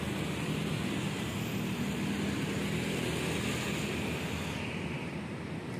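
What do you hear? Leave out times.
Road traffic passing close by, cars and a motorcycle, with a steady engine drone underneath.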